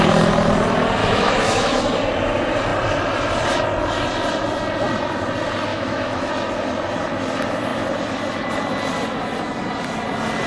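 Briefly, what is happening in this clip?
Turbine-powered scale model Eurocopter H120 Colibri helicopter flying: a continuous turbine whine with main-rotor noise.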